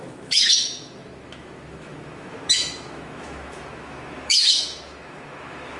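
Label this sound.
lovebird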